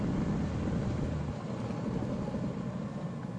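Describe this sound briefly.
Caterpillar C13 diesel engine of a NABI 416.15 transit bus, heard from the rear seats inside the bus.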